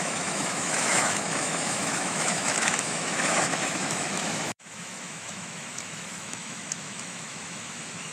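Steady rush of a nearby stream, with the nylon fabric of a pop-up tent rustling in surges as it is folded. About halfway through the sound cuts off abruptly to a quieter steady rush.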